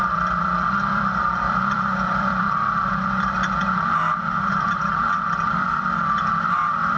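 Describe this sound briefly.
Off-road race vehicle's engine running hard at a steady pitch, heard from inside the cab.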